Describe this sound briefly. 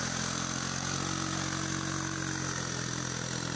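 ATV engine running at steady revs.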